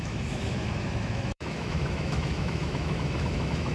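Steady low diesel drone of a tracked excavator working on a demolition site, broken by a brief total dropout about one and a half seconds in.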